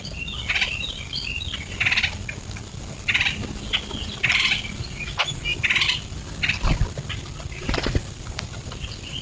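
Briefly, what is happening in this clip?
A flock of grackles feeding on the ground with many short, scattered calls and chips. Now and then wings flap loudly as birds take off, land and scuffle.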